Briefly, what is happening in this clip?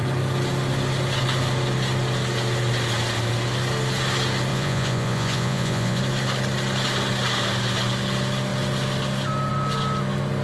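Caterpillar 226B skid-steer diesel engine running steadily under load, driving a hydraulic front flail shredder that is cutting through tall reeds.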